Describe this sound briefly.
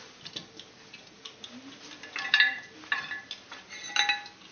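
Steel pipe clanking against the metal jaws of a pipe vise as it is handled and pulled free: a handful of sharp metallic clinks, each with a short ring.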